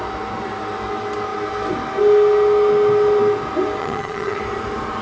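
xTool D1 diode laser engraver's gantry stepper motors whining as the laser head moves around the framing outline. The whine comes in short moves, the longest and loudest starting about one and a half seconds in and lasting about a second and a half, over a steady hum.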